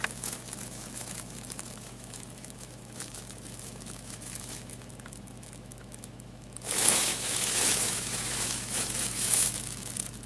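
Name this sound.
cat tunnel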